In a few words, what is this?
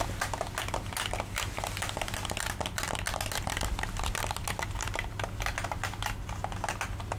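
game controller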